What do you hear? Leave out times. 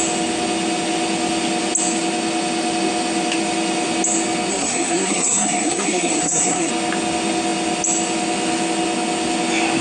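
A steady machine hum made of several level tones.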